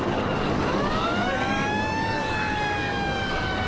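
A siren winding up, its pitch rising for about a second, then holding and slowly sinking.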